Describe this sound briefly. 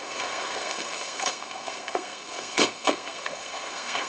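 A few scattered light knocks and clicks from movement around a small room with low background hiss.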